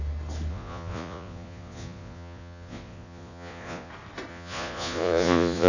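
Small items being picked up and set down on a sheet-metal workbench: scattered light clicks and knocks, busier toward the end.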